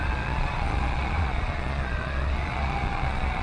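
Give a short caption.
Quadcopter drone's motors and propellers whining, heard from the drone itself, the pitch sliding up and down as it manoeuvres.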